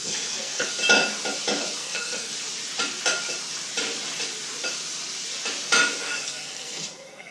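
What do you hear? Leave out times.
Pots, dishes and cutlery clattering in a stainless-steel sink during washing-up, with tap water running for most of it.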